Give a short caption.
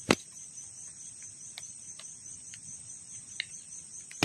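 Steady high-pitched insect chorus trilling throughout.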